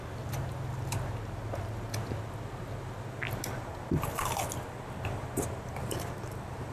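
Close-miked eating: a person biting and chewing crunchy raw vegetables, with scattered crisp crunches and the loudest bites about three and a half to four and a half seconds in.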